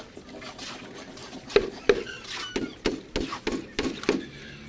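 A run of sharp, irregularly spaced knocks on wooden column formwork, about eight strikes in under three seconds.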